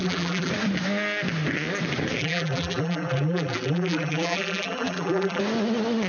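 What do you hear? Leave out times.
Skoda Fabia rally car's engine at full throttle on the stage, climbing in pitch and dropping sharply at each upshift, several times over.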